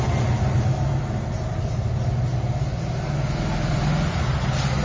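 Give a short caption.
Motor vehicle engine running with a steady low rumble that swells and eases slightly, with no sharp knocks.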